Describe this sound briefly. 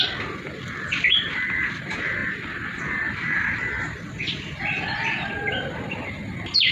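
Birds calling outdoors.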